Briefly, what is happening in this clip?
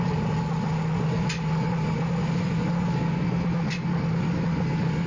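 Brass-melting crucible furnace running under forced air: a steady roar with a constant machine hum beneath it. A few faint sharp clicks sound now and then.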